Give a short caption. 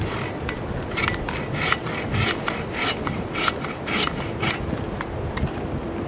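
Bow saw cutting a branch held on a log.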